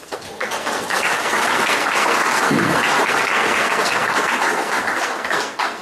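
Audience applauding: the clapping builds about half a second in, holds steady, then fades away near the end.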